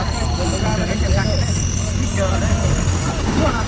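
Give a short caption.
Off-road race car's engine running with a steady low rumble, under spectators' chatter.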